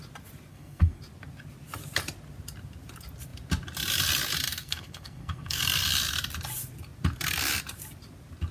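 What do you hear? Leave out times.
Paper and cardstock being handled on a craft table.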